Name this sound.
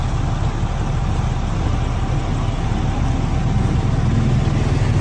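traffic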